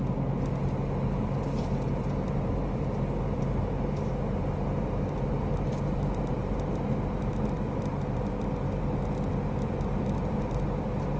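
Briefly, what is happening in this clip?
Mazda CX-3 driving, heard from inside the cabin: steady engine and road noise, the engine pitch drifting slowly up and down.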